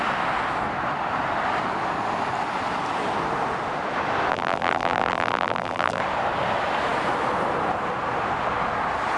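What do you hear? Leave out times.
Continuous road traffic noise from lorries and cars passing on a dual carriageway: a steady rush of tyre and engine noise that swells gently as vehicles go by.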